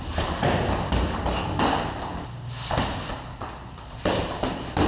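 Sparring thuds: gloved punches and kicks landing and feet stamping on a foam mat, about six sharp knocks at an uneven pace.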